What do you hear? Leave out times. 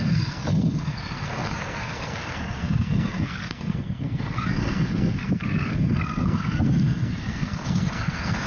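Radio-controlled monster trucks racing, their motors and gears whining and rising and falling in pitch as the throttle changes, over a steady low rumble.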